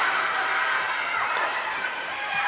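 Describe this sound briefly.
Ice hockey game sounds: spectators' voices shouting and calling out, with sharp knocks of pucks and sticks against the boards.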